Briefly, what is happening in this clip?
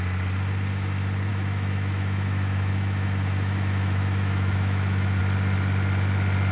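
International 966 tractor's six-cylinder diesel engine running steadily as it pulls a New Holland 650 round baler past, along with the baler's working machinery. It grows louder as it nears.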